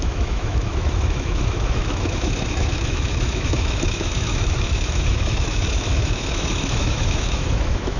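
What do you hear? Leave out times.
Miniature steam locomotive running on its track: a steady rumble of wheels and running gear, with a higher ringing tone that comes and goes several times.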